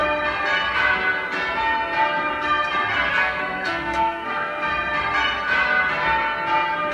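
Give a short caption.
A 20 cwt ring of eight church bells being change rung, heard from the ringing chamber below: a continuous, even stream of overlapping bell strokes.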